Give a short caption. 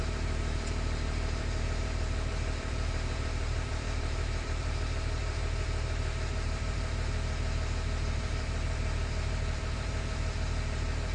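LMTV military truck's diesel engine idling steadily, heard from inside the cab.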